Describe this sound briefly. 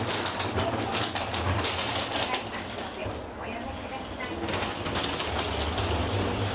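Railway station platform ambience: the steady running noise of a train nearby, with voices in the background and a few brief clatters.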